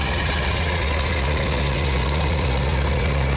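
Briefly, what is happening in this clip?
Ford 7.3-litre Power Stroke V8 turbo-diesel idling steadily with no lope, heard at the tailpipe while the engine is still cold, its exhaust smoking white.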